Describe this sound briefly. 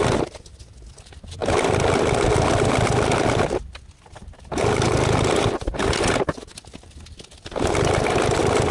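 Juki DX7 sewing machine stitching a fabric border onto a foam board.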